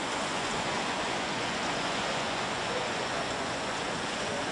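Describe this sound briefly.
Steady wash of sea surf, waves breaking along the shore.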